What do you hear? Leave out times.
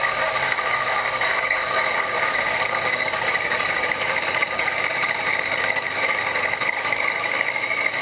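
Small 66/80cc Chinese two-stroke bicycle engine kit running steadily under way, its pitch holding even with no rises or drops.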